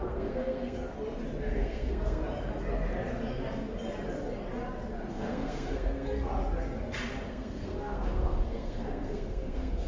recorded june 16, 2008. - project: "hasenbrot - a private sound diary"
Zurich, Switzerland